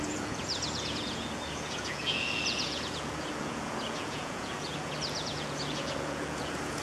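Birds singing around a pond: several quick trills of short, high falling notes, over a steady outdoor background. A brief rush of noise comes near the end.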